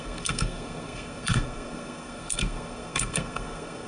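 A few scattered keystrokes on a computer keyboard, with pauses between them and one louder key press about one and a half seconds in.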